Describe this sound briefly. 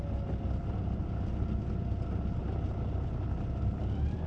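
Small aircraft's piston engine running at low power during taxi, heard inside the cockpit.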